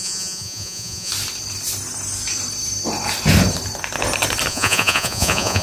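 Cat chattering at prey overhead: a run of rapid clicks and short chirps starting about four seconds in, after a single low thump, over a steady high drone.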